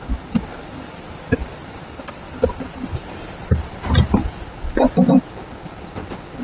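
Computer mouse clicking: faint single clicks spread out, then a quicker run of clicks and taps between about three and a half and five seconds in.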